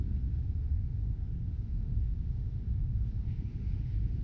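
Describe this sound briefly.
Steady low rumble of indoor exhibition-hall background noise, with no distinct event standing out.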